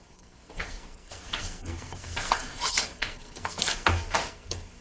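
A person moving about close to the microphone: irregular rustling and scraping with a few soft low thuds.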